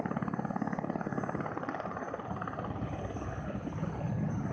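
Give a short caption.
Aérospatiale Lama helicopter running on the ground with its turboshaft engine and rotors turning, a loud, rapid, even beating.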